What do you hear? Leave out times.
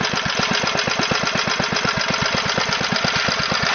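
1976 Briggs & Stratton model 60102 two-horsepower single-cylinder engine running at a low, slow idle: a steady, even chug of firing pulses.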